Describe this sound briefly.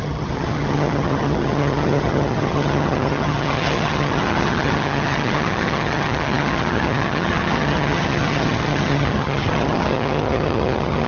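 Wind buffeting a helmet camera's microphone during a parachute descent under an open canopy: a steady, loud rushing noise.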